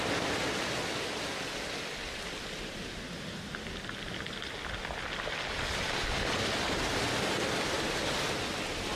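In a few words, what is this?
ocean waves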